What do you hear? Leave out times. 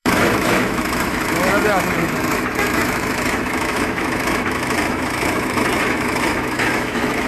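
Dashmesh straw blower running and blowing straw.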